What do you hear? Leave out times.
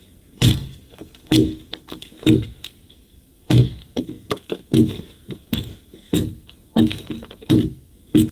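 Axe chopping into a log.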